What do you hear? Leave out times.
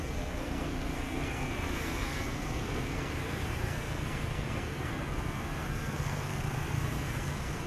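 Steady traffic and road noise heard from a moving motorbike: the bike's engine, surrounding scooters and cars, and a low rumble.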